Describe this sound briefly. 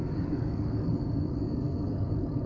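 Steady, loud low rumble of wind and road noise while riding a bicycle.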